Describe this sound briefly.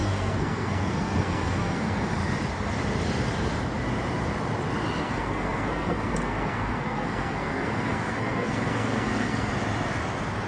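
Steady city road traffic: cars passing along a boulevard.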